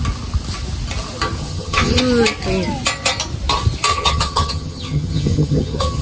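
Metal spatula and knife clacking and scraping on a hibachi flat-top griddle, with vegetables sizzling. The clacks come in quick runs from about one and a half to four and a half seconds in.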